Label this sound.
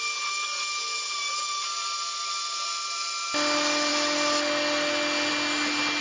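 CNC router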